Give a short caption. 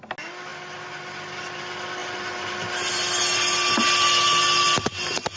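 A run of sharp knocks and clicks as wooden pieces are handled and set in place.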